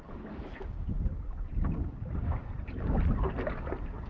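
Wind rumbling on the microphone over choppy sea, with water lapping against a small aluminium dinghy's hull.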